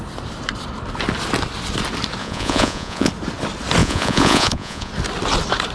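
Hands rummaging through a fabric duffel bag in a plastic tote: rustling of cloth and paper with small knocks as books and a cardboard box are shifted, and one sharp click about four and a half seconds in.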